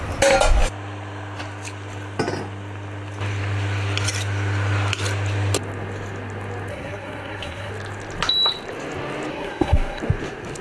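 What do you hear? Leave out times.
Kitchen sounds: metal tongs clinking against a pot of chicken broth.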